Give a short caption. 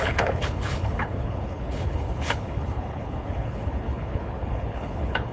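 Scattered light knocks and clicks as an outboard lower unit is drawn down and its driveshaft slides out of the midsection.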